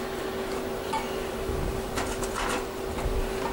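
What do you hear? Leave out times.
A few sharp metallic clinks and knocks as the aluminized steel exhaust pipe is handled against the steel welding table.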